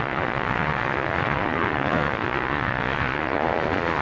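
Saudia Boeing 787 Dreamliner on final approach, its jet engines heard as a steady distant rushing noise that swells slightly a couple of times.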